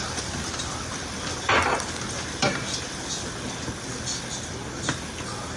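Pan of stew simmering on the stove with a faint steady sizzle, and a sharp knock of a utensil against the stainless steel pan about two seconds in, followed by a smaller one a second later.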